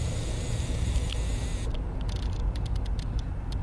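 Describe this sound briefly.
Low, steady rumble of distant street traffic as a city bus and a van drive away.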